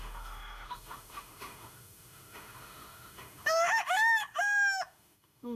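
A gamecock crowing once, loud, about two-thirds of the way through: a crow of a few rising and falling drawn-out notes lasting about a second and a half.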